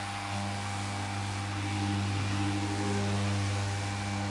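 Festool random orbital sander running at a steady pitch with a fine P6000 abrasive disc, wet-fine-sanding the clear coat on black car paint: the fine-grit step of flattening the paint before polishing.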